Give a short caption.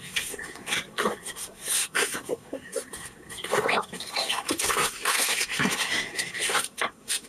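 Patterned paper being handled, folded and rubbed with the fingers.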